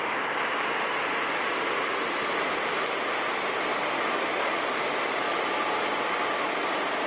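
WAG-7 electric locomotive standing with its blowers running: a loud, steady rushing noise that holds at one level throughout.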